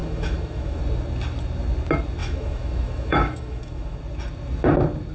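Glassware knocking three times: a glass jug clinking against the glass baking dish, with a low steady hum underneath.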